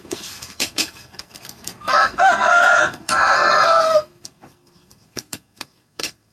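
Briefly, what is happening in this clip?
Metal tongs and a spatula clicking and scraping against a steel wok during stir-frying.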